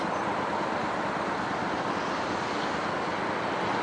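Jet engines of a Boeing 777-200ER running on the runway: a steady rushing noise with a whine at a middle pitch, getting a little louder near the end.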